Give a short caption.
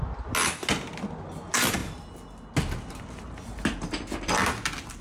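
A pry bar banging and levering at an old sliding glass door frame to tear it out of the wall.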